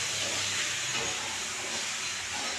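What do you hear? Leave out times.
Steady hiss with a few short knocks or scuffs.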